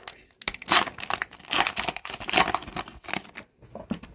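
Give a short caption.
Foil wrapper of an Upper Deck hockey card pack being torn open and crinkled by hand.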